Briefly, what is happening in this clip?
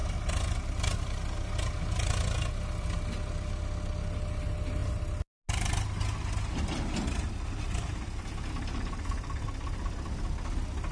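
Swaraj 744 XT tractor's three-cylinder diesel engine running steadily under load as it pulls a trolley heaped with sand.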